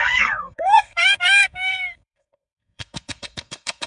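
Four short, high-pitched meow-like cries in the first half, each rising and then falling in pitch. Near the end comes a quick run of about nine sharp plastic clicks.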